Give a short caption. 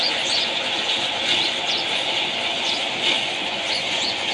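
Belt-driven tube-well pump running.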